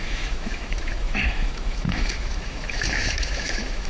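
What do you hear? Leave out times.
Water splashing and sloshing against a kayak as a hooked blue shark is unhooked and released at the side, with a few knocks.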